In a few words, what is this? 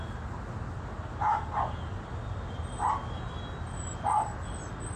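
dog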